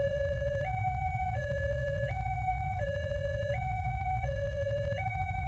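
Railway level-crossing warning siren from a pole-mounted loudspeaker, alternating between a higher and a lower tone, each held for under a second, warning that a train is approaching. A low rumble runs underneath.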